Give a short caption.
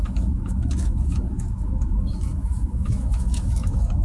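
Steady low rumble inside a car cabin, with scattered small crackles and clicks from chewing and handling a taco's paper wrapper.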